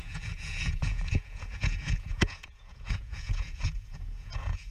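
Wind buffeting the action camera's microphone with a gusting rumble, and irregular thumps of footsteps and knocks on the camera pole as a tandem paraglider pair lands and runs out on grass.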